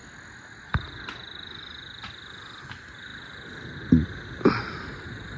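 A faint, high-pitched cricket trill in bouts of about two seconds with short breaks between them. A few soft knocks come about a second in and again around four seconds in.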